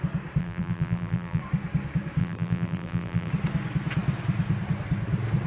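Suzuki Raider motorcycle engine idling with a steady, even low pulse, running on oil treated with Restor Oil Mechanic additive.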